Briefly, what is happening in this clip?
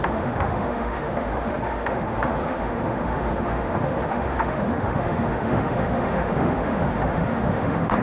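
Bicycle riding on a paved path: a steady rush of wind and tyre noise, with a few sharp clicks and rattles from the bike.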